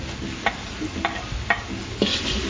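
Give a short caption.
Fish sauce and sugar sauce bubbling in a steel wok, with a few light clicks.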